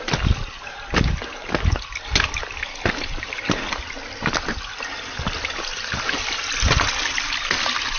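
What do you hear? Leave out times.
A shallow mountain stream trickling and running over rocks.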